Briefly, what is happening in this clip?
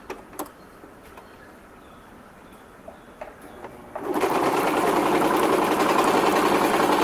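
Electric domestic sewing machine stitching through waxed cotton duck canvas.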